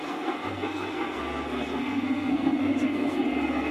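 Three-rail model trains running on the track, a steady rolling hum from their motors and wheels that swells about two seconds in as a train passes close.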